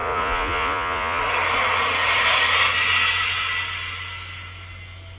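A long rushing whoosh that swells to a peak about two and a half seconds in and then fades away, over a steady low hum.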